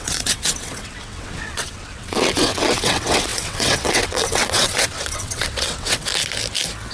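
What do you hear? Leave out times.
Raw cabbage being sliced by hand against a fixed upright cutting blade: crisp crunching cuts that come in quick runs with short pauses between them.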